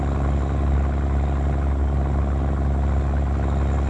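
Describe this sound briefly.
Heavy military truck engine of an M35A2 deuce-and-a-half, the turbocharged multifuel inline-six, running steadily under load as the truck pushes through deep floodwater. It is heard from inside the cab as a loud, deep drone with a thin high whine above it.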